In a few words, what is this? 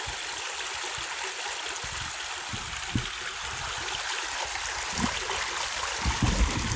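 stream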